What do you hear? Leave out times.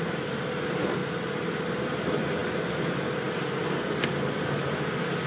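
Semi-truck's diesel engine running at low revs, heard from inside the cab while the truck backs slowly: a steady hum with a few faint clicks.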